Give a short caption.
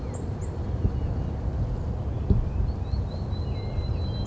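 Spring field ambience: scattered songbird notes over a steady low rumble.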